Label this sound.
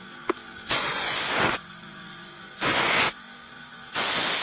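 air jet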